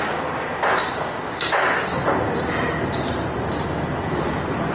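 Knife knocking against bone and a plastic cutting board as a raw leg of lamb is cut up: two sharp knocks about a second in, the second louder, then a lighter tap and a few faint ticks, over a steady background hiss.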